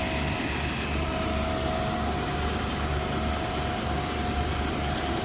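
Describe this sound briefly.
Heavy diesel machinery of a concrete pump truck and transit mixer running steadily: a constant low engine drone with a steady whine above it.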